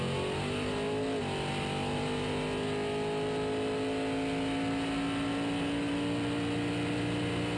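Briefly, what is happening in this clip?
Drag race car's engine heard from inside the cabin: it idles with a low rumble.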